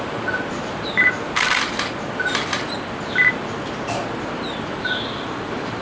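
Short bird call notes repeating every second or so, with a few faint higher chirps, over a steady hiss of background noise; a few sharp clicks stand out around one and a half and two and a half seconds in.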